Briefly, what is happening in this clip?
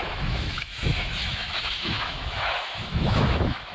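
Skiboard edges scraping and hissing across groomed snow in a series of turns, rising and falling with each turn, with wind buffeting the microphone underneath.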